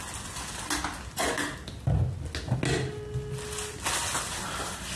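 Plastic water bottle being handled and squeezed: a run of sharp crackles and clicks through the middle, with a dull thump about two seconds in, then softer crinkling.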